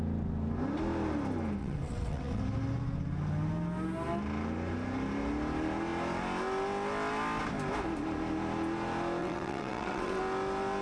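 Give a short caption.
Race car engine heard from inside the cockpit, revving hard under acceleration, its pitch climbing through the gears with brief dips at each shift.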